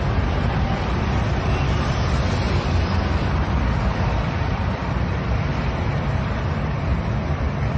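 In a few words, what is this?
truck engine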